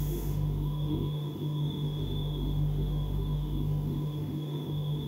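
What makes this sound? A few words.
hum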